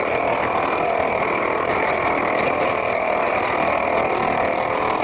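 The 'woodpecker' jamming signal, attributed to Cuba, received off the 40-metre ham band on a shortwave (HF) radio: a distinctive electrical pulsing noise that runs steadily without a break. It is a deliberate jamming transmission that covers the voice portion of the band.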